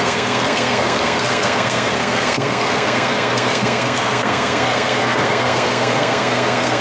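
Gloved hands rubbing marinade into a raw pork shoulder on a metal sheet pan, giving a few soft wet squelches and taps, the sharpest about two and a half seconds in. Under them is a steady hum of kitchen machinery.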